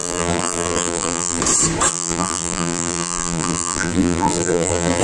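Plastic spoon scraping a thick glycerin and xanthan gum gel out of a plastic measuring cup: faint scrapes with small scattered clicks of plastic on plastic.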